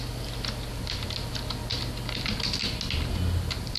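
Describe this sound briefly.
Computer keyboard typing: runs of quick keystrokes broken by short pauses, over a steady low hum.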